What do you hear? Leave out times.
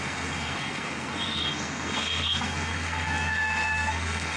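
A spatula stirring and scraping a thick curry of ridge gourd, boiled eggs and chana dal in a frying pan, over a steady low hum.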